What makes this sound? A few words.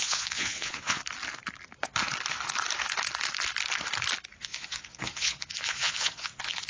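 plastic wrapper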